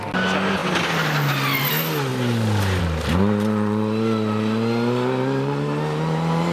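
Opel Adam Cup rally car engine coming off the throttle into a bend, its note falling for about three seconds. Then it picks up sharply and climbs steadily higher as the car accelerates out in one long pull, cut off abruptly near the end.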